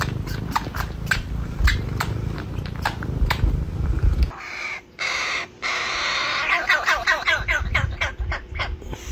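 Fledgling crow begging with its beak wide open as it is fed: a rapid string of harsh, rasping calls in the second half. Before it, a run of sharp clicks over a low rumble.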